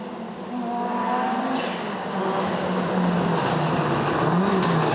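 An Audi quattro rally car's turbocharged five-cylinder engine, under load as the car drives past. The engine pitch rises and falls several times as the driver works the throttle and gears, with a couple of sharp cracks about one and a half seconds in.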